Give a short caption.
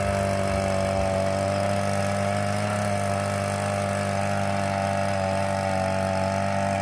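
Brush cutter engine running steadily at working speed, driving a rotary tiller attachment through soil.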